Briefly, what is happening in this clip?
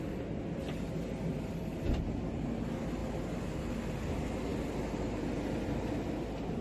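A backhoe loader's diesel engine runs steadily under hydraulic load while its backhoe bucket scrapes mud from a tipper truck's raised steel body.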